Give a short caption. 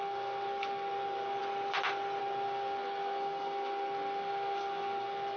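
Steady mid-pitched test tone from the Philco 37-640's loudspeaker: the signal generator's modulated signal passing through the set while its IF transformer coils are peaked by ear.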